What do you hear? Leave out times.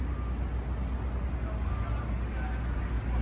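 Busy city street traffic noise.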